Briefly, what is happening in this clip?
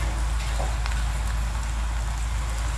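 Sliced onions and green chillies sizzling steadily in sesame oil in a kadai, with faint scattered crackles.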